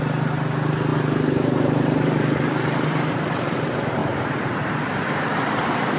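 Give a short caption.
Motor traffic passing by. A steady low engine hum is joined by a run of vehicles that each swell up and fade away, about four or five passes.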